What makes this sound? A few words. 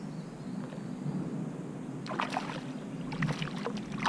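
fish splashing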